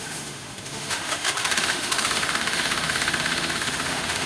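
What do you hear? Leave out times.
Go-kart engines running on a track, a steady buzzing drone.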